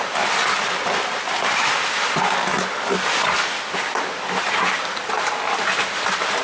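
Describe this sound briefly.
Irregular crunching, scraping and knocking over a steady hiss, the sounds of someone moving with a handheld camera: shuffling over debris and the camera being handled and bumped.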